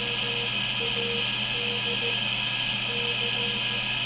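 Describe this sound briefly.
Homebuilt superhet shortwave receiver with its BFO on, receiving slow Morse code (CW).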